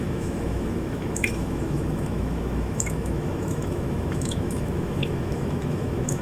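Close-up wet mouth sounds of eating by hand: soft squishy chewing with scattered small smacks and clicks, over a low steady background hum. Near the end comes a bite into a tomato slice.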